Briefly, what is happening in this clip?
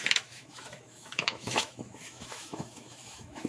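Paper rustling as pages of a picture book are turned and smoothed by hand.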